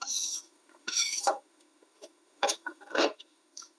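A spoon scraping and clinking against a ceramic soup bowl: two short hissing scrapes, then two sharper knocks about two and a half and three seconds in.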